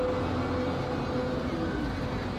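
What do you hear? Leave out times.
Electric trams running on street track: a steady low rumble of wheels on rail, with a few short high-pitched squeals or rings now and then as a tram draws in close.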